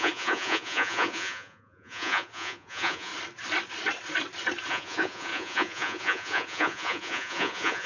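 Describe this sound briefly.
A cow being milked by hand into a metal pail.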